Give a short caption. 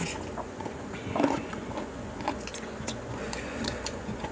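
Close-miked eating: chewing and biting into crispy pata (deep-fried pork knuckle) and rice.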